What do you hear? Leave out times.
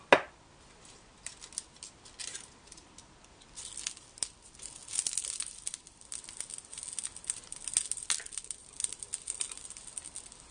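Food sizzling in a cast-iron skillet.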